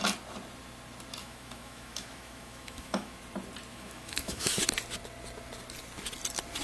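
Small metal engine parts being handled: scattered light clicks and clinks, with a short stretch of plastic bag rustling about four and a half seconds in.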